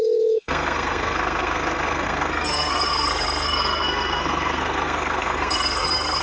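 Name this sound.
toy tractor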